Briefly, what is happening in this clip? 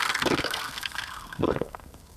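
Someone gulping down a drink from a bottle.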